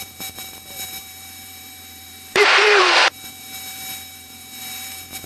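A person's short, loud, distorted vocal strain over the aircraft headset intercom, lasting under a second, about two seconds in, with the strain coming from G load in an aerobatic manoeuvre. The rest is a faint steady hum with a few steady tones.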